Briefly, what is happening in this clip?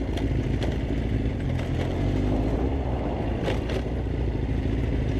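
Sport motorcycle engine running under way, with wind rushing over the microphone.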